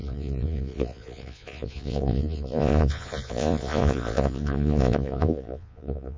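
Water lapping and sloshing against a kayak hull, with scattered light clicks and knocks as a baitcasting reel is cranked.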